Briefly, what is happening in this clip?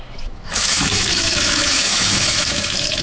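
Faucet running water into a glass.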